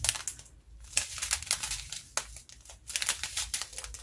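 A strip of small clear plastic bags of diamond painting drills crinkling as it is handled, a run of irregular crackles with a short lull about a second in.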